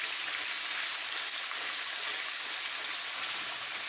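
Minced meat frying in butter in a stainless steel pan as it is stirred with a wooden spatula: a steady sizzling hiss.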